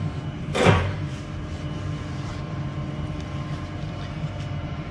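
A single short swish of a cloth wiping along the lathe bed's ways about a second in, over a steady low workshop hum.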